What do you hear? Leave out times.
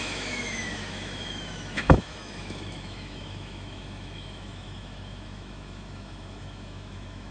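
High-velocity dog force dryer blowing with a loud high whine.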